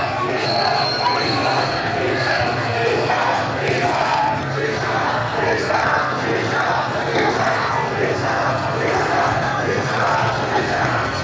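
A large crowd of protesters shouting together, many voices overlapping, with the chant "bisharaf" ("dishonourable") hurled at security forces.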